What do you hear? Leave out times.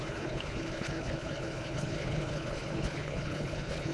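Pickup truck engine running at low revs while slowly reversing a travel trailer, a steady hum with a few faint clicks.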